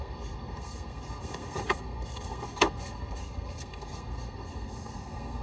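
Soft scattered rubbing and tapping from paintbrushes, small paint pots and a plastic palette being handled, with a sharp click about two and a half seconds in and a smaller one about one and a half seconds in, over a low steady background rumble.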